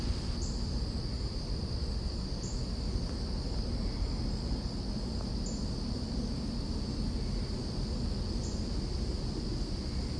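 Steady insect chorus of crickets, one continuous high trill, over a low rumble. A short, higher chirp repeats every two to three seconds, and the sound drops out for a moment at the very start.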